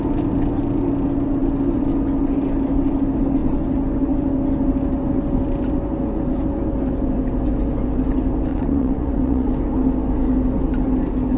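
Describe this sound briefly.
A bus moving along the road, heard from inside the cabin.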